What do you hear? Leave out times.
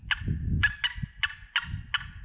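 Turkey yelping.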